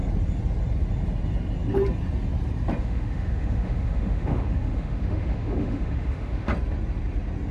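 The wheels of Class 411 (3CEP) electric multiple unit coaches rolling slowly past on the rails, with a steady low rumble. A sharp knock comes every second or two as the wheels cross rail joints.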